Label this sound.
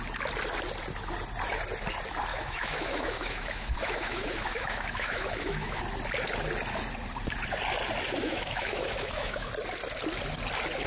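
wading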